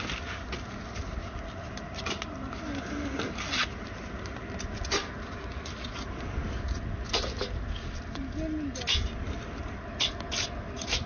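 Scattered light clicks and knocks, about ten of them, the loudest about three-quarters of the way through, over a low steady rumble.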